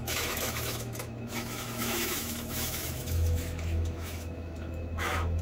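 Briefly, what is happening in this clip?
Handling noise from statue parts and packaging: scattered light clicks, taps and rustles as pieces are moved about.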